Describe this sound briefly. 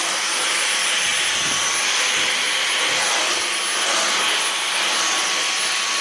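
Dyson V15 Detect cordless stick vacuum running.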